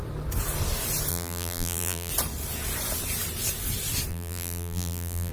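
A hand kneading and stirring wet sand in water in a plastic basin: gritty rubbing and crunching of the grains with wet squelches, and a louder low thud near the end.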